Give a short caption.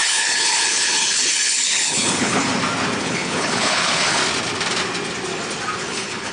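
Loaded cement tank wagons of a freight train rolling past, their wheels squealing in several steady high tones over the rolling noise.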